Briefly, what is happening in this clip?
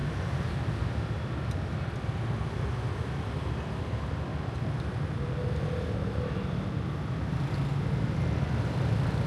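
Steady rumble of road traffic passing an open-fronted shop.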